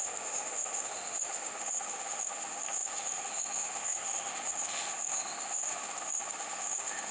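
Insects chirping in an even, high-pitched pulsing rhythm of several pulses a second.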